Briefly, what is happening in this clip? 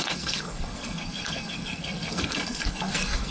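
Scattered clicks and light knocks from handling a fishing pole and stepping on a muddy bank.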